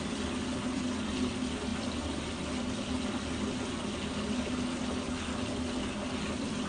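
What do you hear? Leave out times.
Bath faucet running: water pouring from the tub spout into a foam-covered bathtub as it fills, a steady rushing sound with a low hum underneath.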